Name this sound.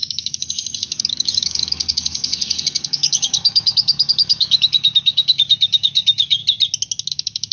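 lovebird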